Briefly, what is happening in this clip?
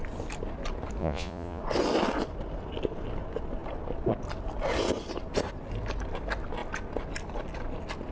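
Close-miked eating of oysters in chopped-chili sauce: wet biting, sucking and chewing.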